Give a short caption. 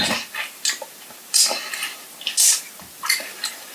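Mouth sounds of a person biting and sucking on a lemon slice.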